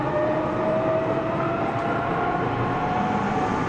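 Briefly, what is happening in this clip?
JR West 207 series 1000-subseries electric train accelerating, heard from inside its motor car.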